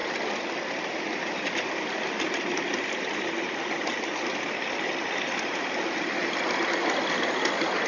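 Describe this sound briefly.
Ride-on 7 1/2 inch gauge miniature train running along its track: a steady rumble of the wheels on the rails, with faint clicks scattered through it.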